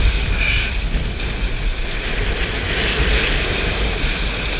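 Wind buffeting the microphone in a steady low rumble, over the rush and splash of water under a kiteboard riding across choppy water.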